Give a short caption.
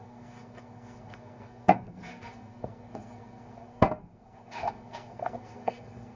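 Scattered sharp knocks and clunks of the 1980 Yamaha XS400's steel exhaust header pipes shifting and bumping on a wooden tabletop as exhaust wrap is wound around them by hand.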